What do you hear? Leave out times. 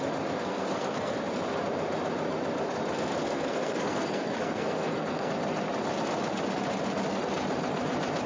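Amada EMZ 3610NT CNC turret punch press punching sheet metal at high speed: a rapid, continuous rattle of punch strokes.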